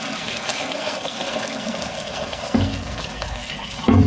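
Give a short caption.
Hot turkey-bone broth pouring from a stockpot through a metal strainer into a bowl, a steady splashing stream.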